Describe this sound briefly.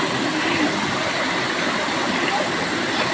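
Steady rushing of a shallow river running over rocks, with a few faint knocks.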